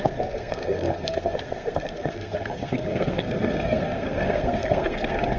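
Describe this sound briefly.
Scuba diver breathing through a regulator, heard underwater through a camera housing.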